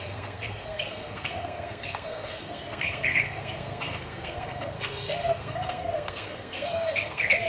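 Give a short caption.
Birds calling.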